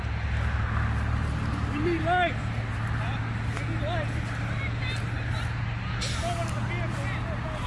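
A steady low drone of a vehicle engine idling, with faint voices talking at a distance.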